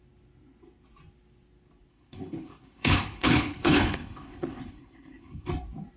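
Metal hammer striking the plastic handle of a chisel three times in quick succession, a little over two and a half seconds in, chopping the chisel down into softwood to remove waste from a joint, followed by a couple of lighter knocks.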